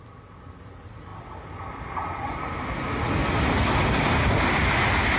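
Hokuriku Shinkansen bullet train passing through the station at speed without stopping: a rush of air and rail noise that grows steadily louder for about four seconds as it approaches. It becomes a loud roar as the train sweeps past alongside.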